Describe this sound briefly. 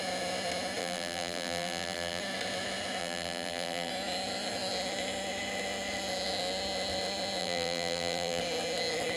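Homemade battery-powered fish-shocker inverter, a hand-wound copper coil transformer, buzzing steadily while it runs on two batteries and lights 400-watt bulbs.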